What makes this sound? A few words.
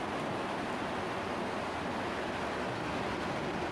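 ocean waves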